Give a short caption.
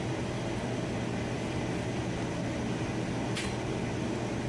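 Steady low hum of scanning-electron-microscope and cleanroom air-handling equipment.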